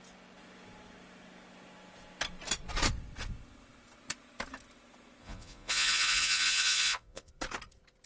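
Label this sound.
TIG welder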